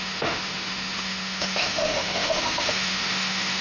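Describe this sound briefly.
Green beans, mushrooms and onion sizzling in a stainless steel sauté pan while a spatula stirs them. The steady frying hiss is broken by several sharp clicks of the spatula against the pan.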